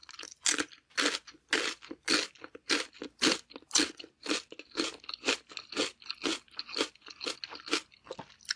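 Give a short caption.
Close-miked chewing of saucy seafood such as octopus and squid.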